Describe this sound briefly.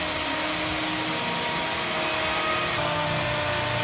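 Handheld electric router running at full speed, its spinning bit cutting into the wooden cutting board. The noise is steady, with no pauses.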